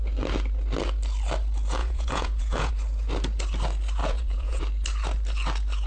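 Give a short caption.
Close-up crunching and chewing of crumbly frozen ice chunks: a dense run of sharp crackles as the ice breaks between the teeth.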